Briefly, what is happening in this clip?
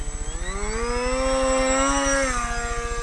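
RC model flying boat's motor and propeller throttling up for a takeoff run from the water.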